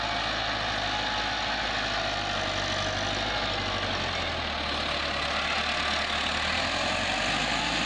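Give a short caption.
Massey Ferguson tractor's diesel engine running steadily under load while pulling a spring-tine cultivator through the soil.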